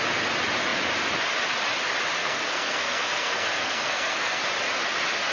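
Water pouring over a series of low stepped cascades, a steady rushing of white water that cuts off suddenly at the end.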